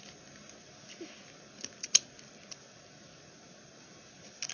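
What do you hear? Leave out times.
Plastic Rubik's cube being turned by hand: scattered clicks and clacks as its layers are twisted.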